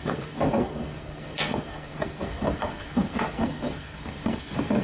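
Irregular clunks, knocks and light rattles of metal parts and tools being handled in a car's engine bay, with one sharp click about one and a half seconds in.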